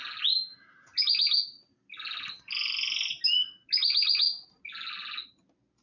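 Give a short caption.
A pet bird singing: a run of short, high chirps and trills, about eight phrases with brief gaps between them.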